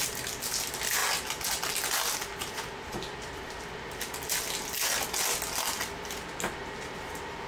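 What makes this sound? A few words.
card pack wrapper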